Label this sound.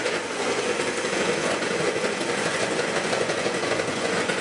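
hand mixer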